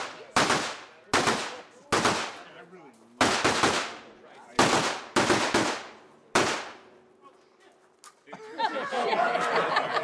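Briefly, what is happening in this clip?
Rifle fire on a shooting-match stage.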